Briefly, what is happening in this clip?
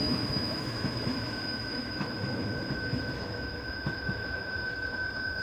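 Rhaetian Railway Allegra electric railcar and its red carriages passing close on a curve.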